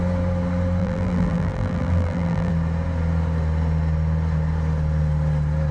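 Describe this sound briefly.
Motorcycle engine running at a fairly steady speed while riding, with wind noise.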